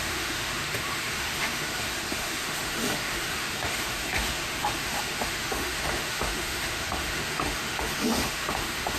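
Chicken and vegetables frying with a steady sizzle in a wok while being stirred, with scattered light scrapes and taps of the spatula against the pan.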